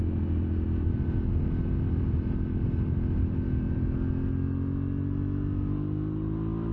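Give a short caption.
2023 Yamaha Ténéré 700's parallel-twin engine through an Arrow slip-on exhaust, heard from the rider's seat on the move. It holds a steady note.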